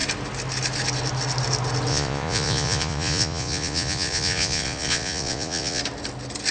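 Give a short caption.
An old hand brush scrubbing caked dirt off the drain and fill plugs on a rear differential housing: a continuous rapid rasping scrub of bristles on metal.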